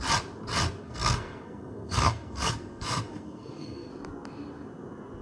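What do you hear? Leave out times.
Hard, frozen lime rind being grated on a hand grater.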